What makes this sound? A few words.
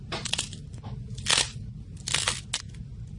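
slime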